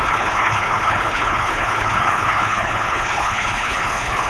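A click, then steady radio hiss over the drone of a light aircraft's engine heard through the cockpit audio: the radio channel open with no voice on it.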